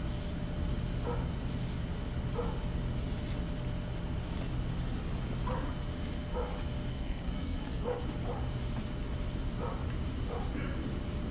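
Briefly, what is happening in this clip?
Chorus of night insects trilling steadily at a high pitch.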